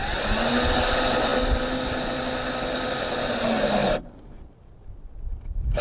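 An electric power tool runs steadily for about four seconds, its motor spinning up at the start and winding down as it stops. Near the end a short scraping stroke on wood begins.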